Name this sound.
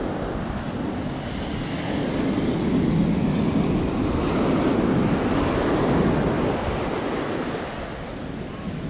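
ocean waves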